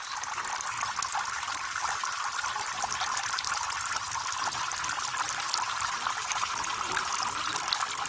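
Water from a small pump-fed fountain falls in many thin streams into a tub of water, making a steady splashing and trickling with many small drop ticks.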